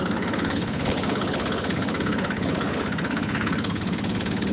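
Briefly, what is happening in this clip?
Riding lawn mower engine running steadily as it mows through long grass.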